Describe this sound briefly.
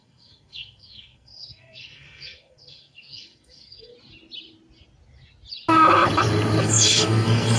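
Small birds chirping faintly in quick groups of short high notes.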